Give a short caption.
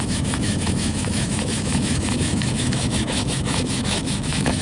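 Hand brush scrubbing the grimy metal engine cases of a Honda CBX125 engine in rapid back-and-forth strokes, cleaning it down for polishing.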